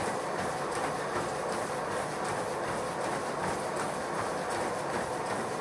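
Treadmill in use: a runner's quick, even footfalls knocking on the moving belt, about three a second, over the steady whir of the motor and belt.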